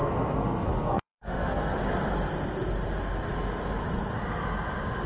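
Steady, loud din of an indoor water park hall: rushing water and echoing background noise, cut to silence for a moment just over a second in.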